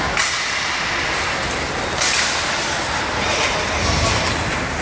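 Ice hockey play in a rink: a steady hiss of skates on ice and rink noise, with two sharp clacks of hockey sticks, one just under half a second in and one about two seconds in.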